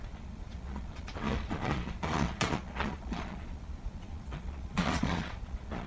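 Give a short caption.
A cat digging and scratching in cat litter inside a covered plastic litter box: irregular bouts of gritty scraping strokes with short pauses between them.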